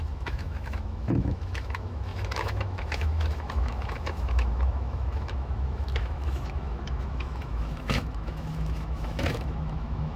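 Cardboard box and paper packing being handled: crinkling and rustling with scattered clicks, a sharp knock about a second in and two smaller knocks near the end, over a low steady rumble.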